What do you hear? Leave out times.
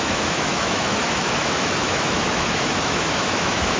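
Shallow stream rushing over rocks and pebbles: a steady, even rush of whitewater.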